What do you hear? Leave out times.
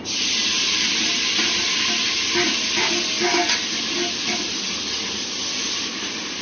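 Hot oil sizzling in a steel pot on a gas stove as ingredients are tipped in for tempering a vegetable biryani.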